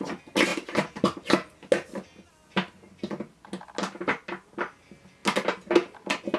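One-litre plastic bottle of clear glue held upside down and glugging as it empties, a rapid run of short bubbly gulps as air forces its way back into the bottle.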